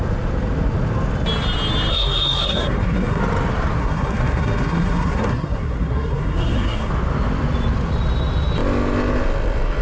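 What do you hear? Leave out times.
Wind and engine noise from a Suzuki V-Strom SX 250's single-cylinder engine riding through city traffic, with other vehicles' horns honking several times. The sound cuts abruptly a few times from one riding clip to the next.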